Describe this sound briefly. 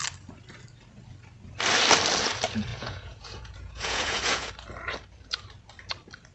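Dry leaves crunching and rustling in three long bursts.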